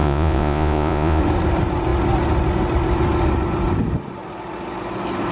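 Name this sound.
truck engine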